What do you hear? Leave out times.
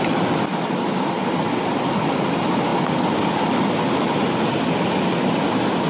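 Steady rushing noise of flowing water, with a few faint clicks.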